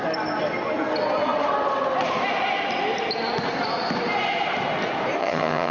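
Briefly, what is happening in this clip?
Basketball game sounds: a ball bouncing on the court amid players' voices and chatter.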